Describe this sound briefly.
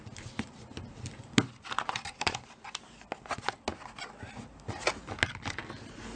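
A bone folder scoring and creasing black cardstock: repeated scraping strokes along the card, with paper rustling and light taps as the card is handled and its edges folded up.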